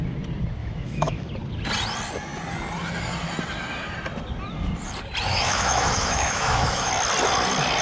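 1/10-scale electric RC cars driving on asphalt: a whining motor and tyre noise, rising and falling in pitch. About five seconds in the sound gets suddenly much louder as the yellow Tamiya Honda Civic runs close by, with a steady high whine over the tyre hiss, then cuts off just before the end.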